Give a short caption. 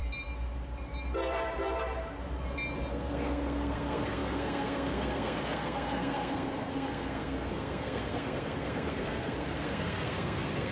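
Freight train passing close by.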